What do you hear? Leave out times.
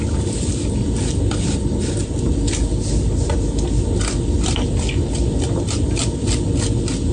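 Vegetable being rubbed by hand across the fine side of a flat stainless-steel hand grater: a quiet, uneven run of short rasping scrapes.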